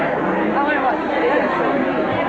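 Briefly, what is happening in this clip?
Crowd of people all talking at once, a steady babble of many overlapping voices with no single voice standing out.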